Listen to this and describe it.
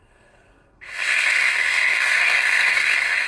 Soundscapes > Nature
WINDDsgn-Blue Snowball Microphone, CU Gusts, Acme Windmaster Nicholas Judy TDC
Wind gusts. Simulated using an Acme Windmaster.
acme-windmaster, gust, wind